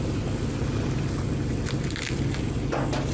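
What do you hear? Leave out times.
Car engine idling, a steady low hum heard from inside the cabin.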